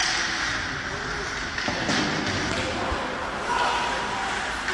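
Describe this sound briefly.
Ice hockey play in an indoor rink: distant voices of players and spectators.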